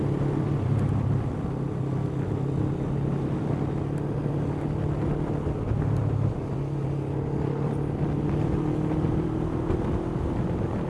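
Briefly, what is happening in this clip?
Honda CBF500 parallel-twin motorcycle engine running at a steady cruising pace, its note rising and falling slightly, over road and wind noise, heard from on the bike.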